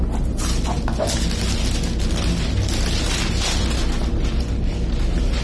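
Hand rubbing and pressing a thin plastic cover sheet flat over a diamond painting canvas, making several soft crinkling swishes as air bubbles are pushed out from under the film.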